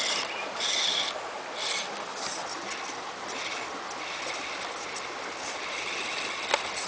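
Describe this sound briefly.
Steady rush of a shallow rocky creek.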